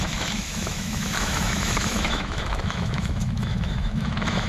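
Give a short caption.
Wind buffeting the microphone of a mountain bike rider on the move, a steady loud low rush, with a constant patter of small knocks and rattles from the bike and its tyres on the dirt trail.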